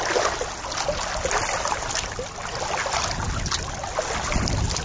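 Kayak paddle strokes dipping into the water: a steady run of splashes and drips from the blades.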